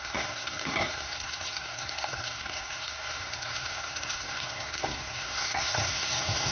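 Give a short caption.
Sliced onions frying in hot oil in a pot, a steady sizzle with scattered crackles.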